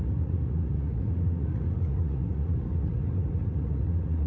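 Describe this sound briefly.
Steady, loud low rumble inside the cabin of an Airbus A319 airliner in flight: jet engine and airflow noise heard from a window seat over the wing.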